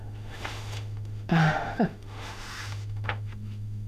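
Pages of a children's picture book being turned and handled: paper rustling with soft taps and a sharper, louder handling sound about two seconds in. A steady low hum sits underneath.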